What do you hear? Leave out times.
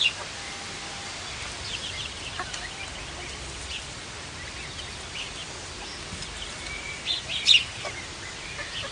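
Young Silkie chickens clucking and peeping now and then, short separate calls, some with a gliding pitch.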